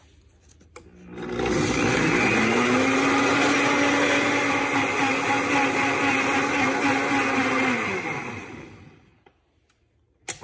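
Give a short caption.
A series of clicks and knocks as the NutriBullet blender jar is handled.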